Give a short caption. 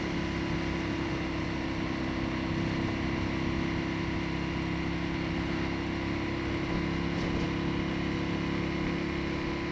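Aprilia Tuono motorcycle engine running at steady cruising revs, with wind noise from riding.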